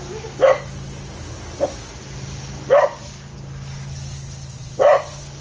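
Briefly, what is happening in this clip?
Dog barking: about a dozen single sharp barks at uneven intervals, some in quick pairs, with a few softer yips between them.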